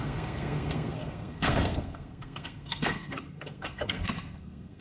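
A wooden door is pushed shut with one loud knock, about two seconds in, and the outside background noise drops. Then come a run of small metallic clicks and rattles from its lock as a key is worked, ending in a sharp click.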